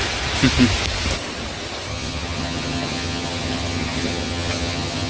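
Heavy rain, with the wash of a van's tyres through water on a flooded road, heard as a steady hiss. The hiss drops away suddenly a little under one and a half seconds in, leaving a low rumble.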